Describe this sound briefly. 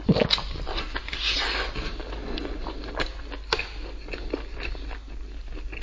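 Close-miked eating sounds: a person biting and chewing a large mouthful of braised pork, wet and sticky, with many small clicks of lips and tongue.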